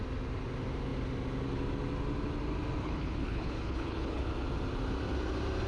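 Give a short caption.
Yamaha Ténéré 700's parallel-twin engine running under way, its pitch climbing slowly as the bike gathers speed.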